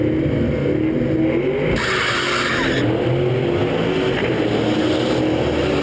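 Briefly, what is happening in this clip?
Drag-racing Mustang engines at the starting line, running loudly with the revs rising and falling.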